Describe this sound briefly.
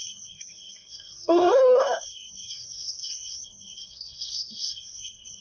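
Steady chorus of crickets chirring at night.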